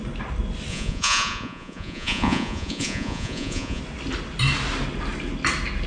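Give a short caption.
Metal fork clinking and scraping on a plate of food, with wet chewing and mouth sounds between, heard as scattered short clicks and smacks.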